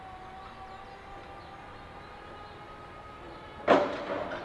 Mühltal, Boppard, Deutschland - Bauarbeiten bei Boppard am Rhein - Traumschleife Elfenlay
Bauarbeiten an der Bahnstrecke.
Boppard, Germany